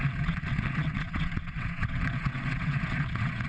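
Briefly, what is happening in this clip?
Skis running fast over groomed snow, with wind rushing over a camera mounted low on the ski: a loud, steady rushing hiss.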